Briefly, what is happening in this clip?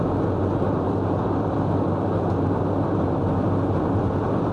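Steady road noise inside a moving car's cabin at motorway speed: tyre and wind noise over a low, even engine hum.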